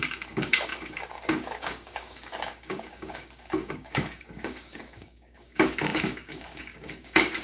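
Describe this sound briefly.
A dog eating from a slow feeder bowl: irregular clicks and clatter of food and bowl, with chewing, going on throughout with brief pauses.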